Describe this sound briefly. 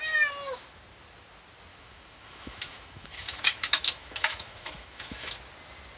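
Cat meowing.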